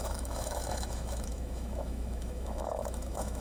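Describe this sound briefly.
Plastic packaging of a small diamond painting kit crinkling and rustling as it is handled and opened, with light clicks and rattles as the bagged resin drills inside shift.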